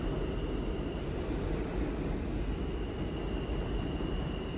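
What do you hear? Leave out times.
Elevated train passing overhead on a steel viaduct, recorded by a phone's built-in microphones.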